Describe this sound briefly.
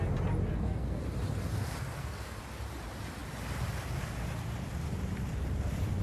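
Sport-fishing boat's engines running low and steady, with water churning along the hull and wind buffeting the microphone.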